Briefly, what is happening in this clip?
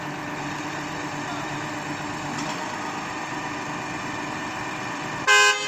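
Truck-mounted concrete boom pump's engine and hydraulics running steadily as the boom unfolds.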